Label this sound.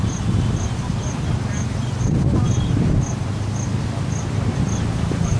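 insect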